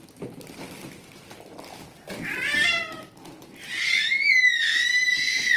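A toddler crying out twice: a short falling wail about two and a half seconds in, then a longer, louder high-pitched cry that holds and then drops away at the end.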